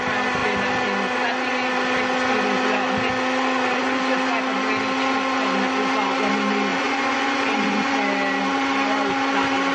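Countertop blender running steadily at high speed, blending a smoothie of frozen blueberries, banana, cashews and oat milk.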